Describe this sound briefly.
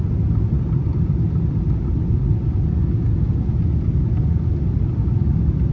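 Steady low rumble of a jet airliner's engines and airframe heard inside the passenger cabin as the aircraft rolls along the ground.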